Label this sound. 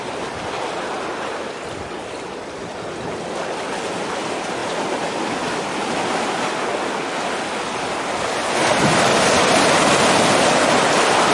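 waves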